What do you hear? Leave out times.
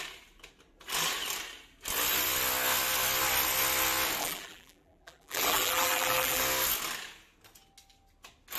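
Bosch SDS rotary hammer with a chisel bit hammering into a stuccoed brick wall, chipping away plaster and brick.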